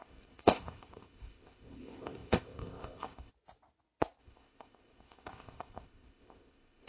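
Handling noise of a plastic-wrapped toy ball being pried open: faint crinkling and rubbing with four sharper clicks spread through, as the layer resists opening.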